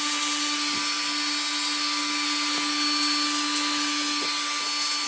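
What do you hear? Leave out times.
Gravity-feed spray gun spraying polyester primer.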